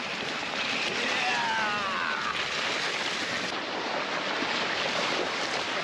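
Rain and mountain bike tyres splashing through a flooded, muddy trail: a steady wet hiss and splashing. About one and a half seconds in, a brief high tone falls in pitch.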